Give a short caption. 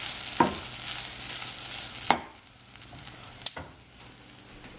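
Grated coconut dry-roasting in a nonstick pan, sizzling steadily as a wooden spoon scrapes and stirs it, with occasional knocks of the spoon against the pan. The coconut is being roasted until its moisture is gone and it turns crumbly.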